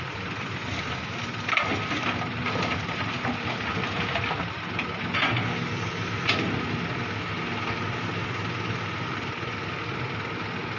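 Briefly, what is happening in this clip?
Hitachi hydraulic excavator's diesel engine running steadily while it loads a dump truck.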